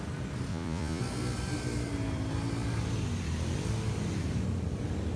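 An off-road ATV engine revving up and down several times over a steady low rumble.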